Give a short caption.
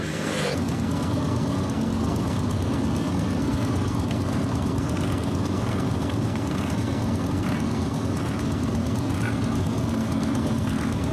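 Racing motorcycle engines passing at speed, their pitch falling and rising through gear changes.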